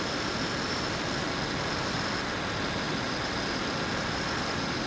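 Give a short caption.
Electric motor and propeller of an FPV Raptor model plane, heard from the onboard action camera, running with a steady high whine over heavy rushing air noise. The pitch wavers only slightly with the throttle.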